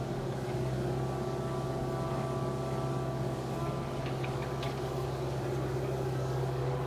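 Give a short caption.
Kubota KX057-4 mini excavator's diesel engine running steadily at work speed, with a few faint knocks and clicks from the machine as it clears sticks and grades dirt on the trail.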